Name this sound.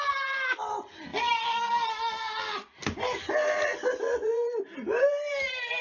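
child voice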